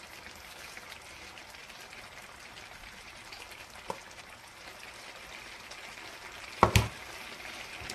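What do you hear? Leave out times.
Chicken pieces with onion and spices sizzling faintly in a frying pan, with a few single knocks of a metal spoon on the pan.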